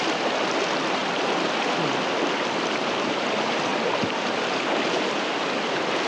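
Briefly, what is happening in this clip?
High, fast-flowing river rushing steadily over rocks.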